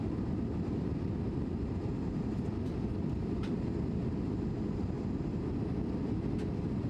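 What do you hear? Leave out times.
Steady, loud rumble in the passenger cabin of an Airbus A320 on descent, from its engines and the air rushing over the wing with its flaps extended.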